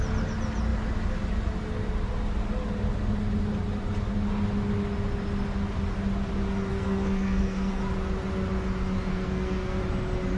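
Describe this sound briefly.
Car driving on a road: engine and tyre rumble.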